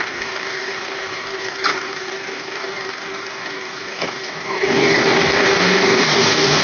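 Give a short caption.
1997 Mercury Sea Pro 9.9 hp two-stroke outboard running in a water test tank with a steady engine note.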